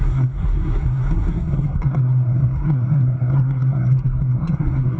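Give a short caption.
Steady low wind rush over a bike-mounted camera's microphone as a road bike races at about 21 to 30 mph.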